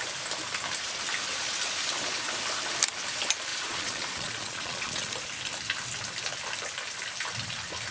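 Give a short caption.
Steady rain during a thunderstorm, an even hiss with sharp single drops striking close by now and then.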